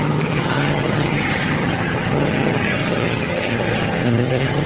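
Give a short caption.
Several front-wheel-drive race cars running on a dirt figure-eight track, their engines overlapping and revving up and down as they speed up and back off.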